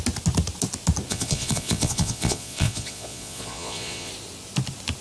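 Computer keyboard typing: a quick run of keystrokes for about three seconds, then a pause and two more keystrokes near the end.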